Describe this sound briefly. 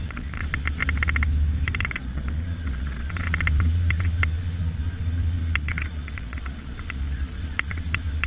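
Engine running with a steady low drone, overlaid by irregular bursts of higher crackle and clatter that come and go.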